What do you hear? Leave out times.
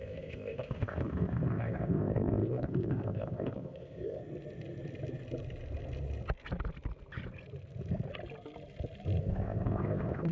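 Scuba regulator exhaust bubbles gurgling past an underwater camera housing as divers breathe out.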